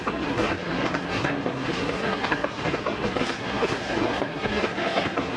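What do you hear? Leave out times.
Loaded railway tank cars of a departing freight train rolling past at close range, their wheels clacking steadily over the rail joints, the clacks coming quicker later on as the train gathers speed.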